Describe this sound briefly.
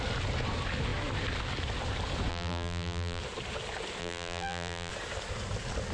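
Wind rushing over a GoPro's microphone as a cyclocross bike is raced over rough ground, with frequent clicks and knocks from the bike.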